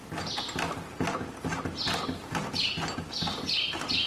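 Light, irregular metal clicks and taps of an open-end wrench and the WP fork's damper rod and spring as the rod is screwed down. From about two seconds in there is a run of short, high, falling chirps, about two a second.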